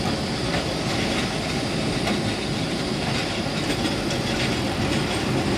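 Long articulated street tram rolling past on its rails: a steady rolling noise with a few faint clicks.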